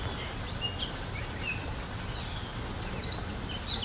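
Songbirds chirping outdoors: scattered short, high chirps and quick whistled notes every half second or so, over a steady low background rumble.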